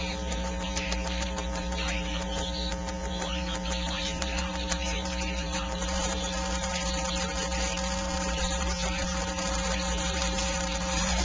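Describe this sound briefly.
Steady electrical mains hum with a stack of buzzing overtones, unchanging throughout, with faint irregular sounds above it.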